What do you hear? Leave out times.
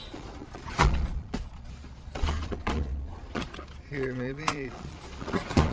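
Handheld grabber tool clicking, knocking and scraping as it picks through bagged trash, cardboard and newspaper in a dumpster.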